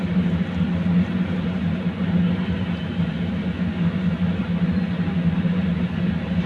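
A steady low machine hum.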